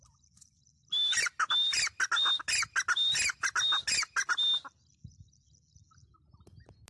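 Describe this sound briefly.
Gray francolin calling.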